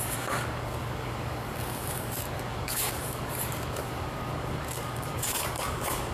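Granulated submerged arc welding flux poured by hand from a scoop into a groove joint: a dry, gritty rustle of pouring granules in several short spells, with sharper scrapes now and then, over a low steady hum.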